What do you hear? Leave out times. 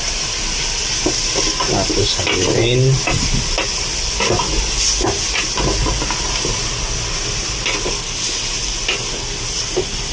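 Pork and pork intestines sizzling in a metal pot with a steady hiss.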